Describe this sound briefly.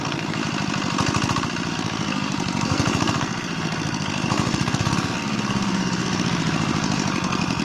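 A rooster crows as the CT4 R170A single-cylinder diesel engine of an irrigation pump is turned over with irregular knocks.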